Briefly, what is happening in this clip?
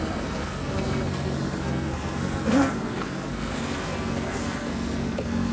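A boat's engine running steadily.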